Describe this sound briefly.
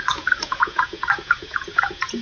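Boiled linseed oil glugging out of a rectangular metal can into a glass jar: a faint, quick, irregular run of small gurgling pops as air bubbles back into the can through the spout.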